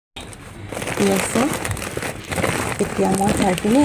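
Woven plastic sack rustling and crinkling as it is handled and tipped, with fertiliser spilling onto the soil; it starts abruptly a moment in.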